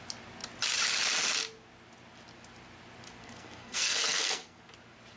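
The mounting fasteners on the motor mount are being tightened: a few light clicks, then two short, loud bursts of mechanical noise, about half a second in and about three and a half seconds in.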